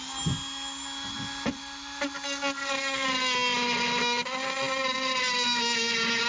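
Hand-held electric power tool starting up and quickly rising to a steady whine, then cutting out the opening for a bilge pump. From about two and a half seconds in, a rough cutting noise builds under the whine and the pitch wavers slightly under load.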